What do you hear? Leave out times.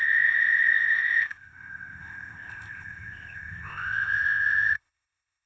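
American toads giving their long, steady, high breeding trill.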